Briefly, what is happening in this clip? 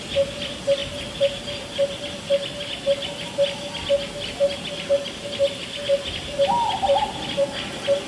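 Outdoor natural ambience.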